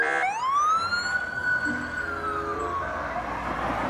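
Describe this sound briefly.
Czech police car's siren wailing: two rising sweeps.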